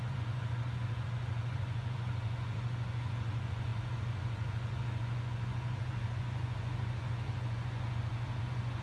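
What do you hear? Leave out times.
Light aircraft's engine and propeller droning steadily, heard from inside the cockpit as a loud, even low hum.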